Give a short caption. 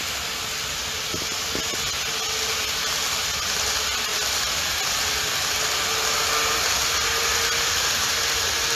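N-gauge model electric trains running on track: a steady hiss of motor and wheel noise, with a faint motor hum that swells and fades as the trains pass.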